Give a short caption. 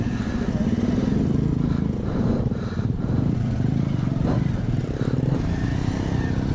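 Motorcycle engine running under way, with frequent knocks and rattles from the bike over the rough off-road track.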